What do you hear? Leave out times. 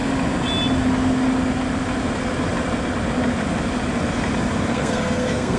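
Volvo EC250DL excavator's diesel engine running steadily under working load as it digs soil and loads a dump truck.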